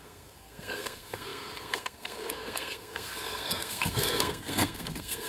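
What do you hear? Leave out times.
Clicks, knocks and rustling of hands working a heater core free of its dashboard housing.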